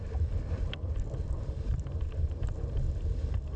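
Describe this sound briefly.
Heavy wind noise on a boom-mounted camera's microphone as a windsurf board sails across the water, with the hull hissing and slapping through small chop. Short knocks and splashes come now and then.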